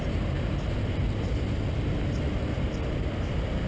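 Steady low rumble of busy road traffic, with no single vehicle standing out.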